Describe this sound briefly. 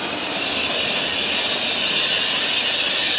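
Five G scale live steam locomotives running coupled together, a steady hiss of steam over the working of the engines.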